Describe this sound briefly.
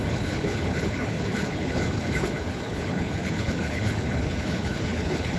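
Passenger train rolling along, heard through an open carriage window: a steady rumble of steel wheels on the rails with faint rail-joint clicks.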